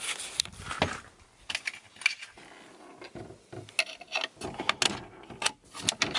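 Small metal hinge hardware being handled and fitted on a plywood cabinet: irregular light clicks and taps of steel against steel and wood, with a quieter stretch in the middle.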